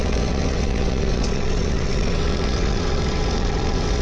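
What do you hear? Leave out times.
John Deere 1025R sub-compact tractor's three-cylinder diesel engine idling steadily.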